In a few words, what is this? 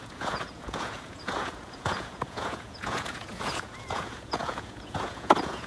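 footsteps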